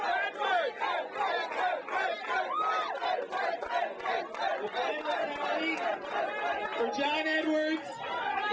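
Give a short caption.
A crowd of political supporters cheering and shouting, many voices at once.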